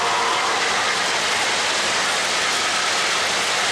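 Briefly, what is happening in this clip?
O-gauge model trains running on three-rail track: the steady whirr and clatter of wheels and gear-driven motors as passenger cars pass close by.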